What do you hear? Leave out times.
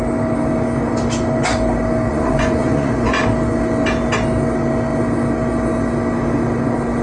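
Inside the cab of a moving electric train: a steady two-note electric hum from the running gear, with a few sharp clicks from the wheels crossing rail joints and points.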